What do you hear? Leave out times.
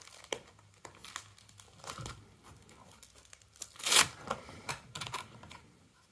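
Plastic binder pages of trading cards being turned, crinkling and rustling with scattered light clicks.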